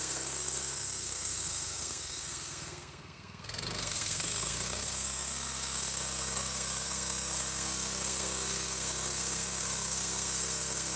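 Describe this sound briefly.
Vallee Big Red portable band sawmill's gas engine idling steadily.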